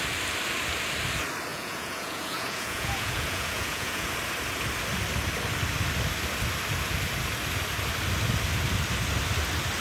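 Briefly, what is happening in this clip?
Small waterfall splashing into a rock pool: a steady rushing of falling water that grows a little louder.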